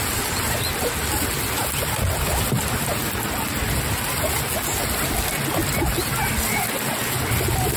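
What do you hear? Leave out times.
A herd of guinea pigs munching lettuce leaves together: a steady mass of crunching and rustling in the straw.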